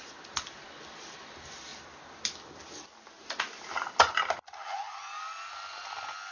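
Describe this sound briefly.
A silicone spatula stirs and scrapes cream in a glass bowl.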